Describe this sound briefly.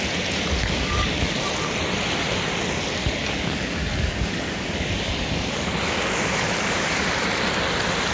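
Muddy floodwater flowing fast across a road and yard: a steady rushing of moving water.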